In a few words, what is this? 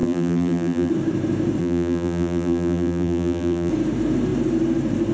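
car engine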